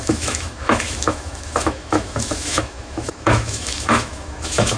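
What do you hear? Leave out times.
A spatula stirring egg yolk into creamed butter in a ceramic bowl: irregular scraping and knocking against the bowl.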